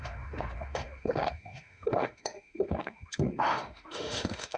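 Person gulping water from a glass mug close to the microphone: several separate swallows, loudest in the middle, then the glass mug set down on the table near the end.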